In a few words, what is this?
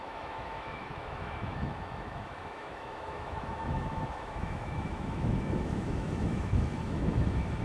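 jet airliner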